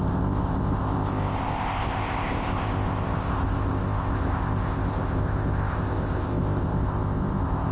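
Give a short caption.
Steady road noise of a car driving at highway speed: tyre hiss, engine and wind rumble.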